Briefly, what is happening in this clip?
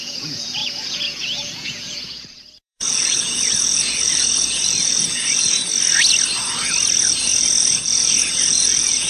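Wild birds chirping and singing, many short calls over a steady high trill.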